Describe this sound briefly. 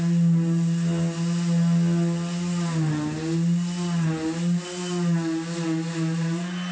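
Cordless orbital sander running steadily as it sands old paint off a wooden chest-of-drawers top, its motor hum dipping in pitch briefly a few times.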